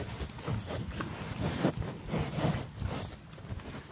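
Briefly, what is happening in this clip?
Irregular close-up sniffing and snuffling from an English bulldog and cows nuzzling each other nose to nose.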